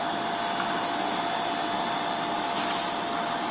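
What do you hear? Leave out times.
A loud, steady rushing noise with a constant mid-pitched whine in it, like a blower running.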